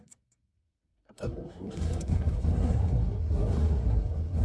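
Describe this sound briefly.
Clicks and knocks of a 1958 Volkswagen Beetle's door latch and cabin as someone gets in.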